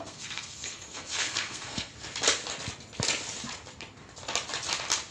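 Sheets of thin paper, tracing paper among them, rustling and crackling as they are handled and leafed through, with several sharp crackles in the second half.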